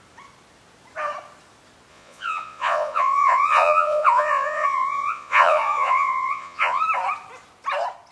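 Beagles baying on the track of a snowshoe hare: long, wavering hound bawls, a few faint ones at first, then nearly unbroken and overlapping from about two seconds in, cutting off near the end.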